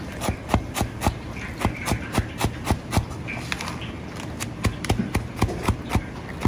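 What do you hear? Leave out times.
Chinese cleaver chopping green onion on a cutting board.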